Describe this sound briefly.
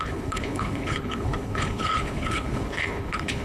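Metal cooking utensils and cookware clinking and tapping many times in quick succession, each clink ringing briefly.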